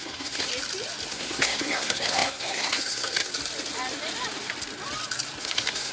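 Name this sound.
coin counter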